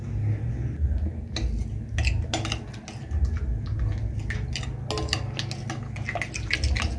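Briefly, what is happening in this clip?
Fingers stirring a thick ketchup and oyster sauce marinade in a glass bowl.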